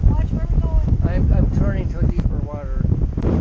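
Storm wind buffeting the microphone in a loud, continuous low rumble, with a person talking over it.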